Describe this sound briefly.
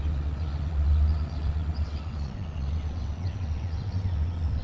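The tail of a freight train rolling across a steel girder bridge.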